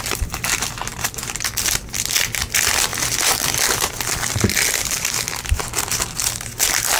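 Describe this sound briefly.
Plastic wrapping on trading-card packs and boxes being torn open and crumpled by hand: an irregular run of crinkles and rustles, with a few sharp knocks from the boxes and packs set down on the table.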